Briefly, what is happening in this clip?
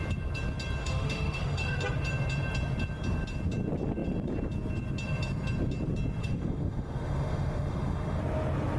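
Approaching CSX freight train led by an SD60I diesel locomotive: a low rumble builds.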